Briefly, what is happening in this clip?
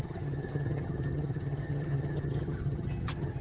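Motorcycle engine running steadily while riding, with a few sharp clicks.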